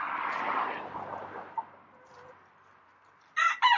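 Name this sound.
rooster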